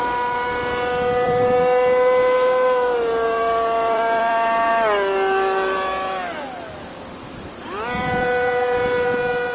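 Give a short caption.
Electric motor and propeller of a Multiplex Shark RC plane whining in flight.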